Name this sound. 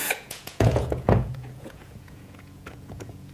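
cordless drill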